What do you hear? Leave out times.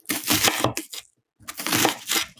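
A chef's knife cutting on a wooden cutting board in a long series of short, crisp, crunching strokes.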